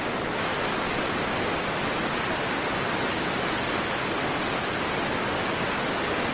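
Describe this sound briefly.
Steady rush of fast-flowing whitewater in the Crystal River, an even, unbroken noise.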